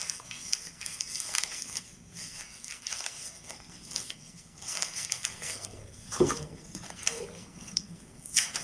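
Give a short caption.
Newspaper rustling and crinkling as it is wrapped and pressed around a bent aluminium-foil horn form, with a few sharper, louder crackles.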